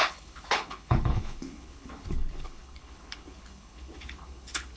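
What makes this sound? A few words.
pouring drink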